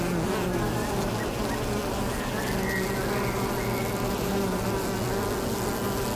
Beselich, Deutschland - bee hive
Beselich, Niedertiefenbach, Ton, former clay pit, bee hive
(Sony PCM D50)